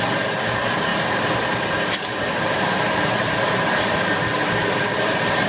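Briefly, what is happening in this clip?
Biro AFMG-48 meat mixer-grinder running under load, its motor and auger forcing meat through the grinder plate: a loud steady machine hum with several held tones, broken by a few brief knocks.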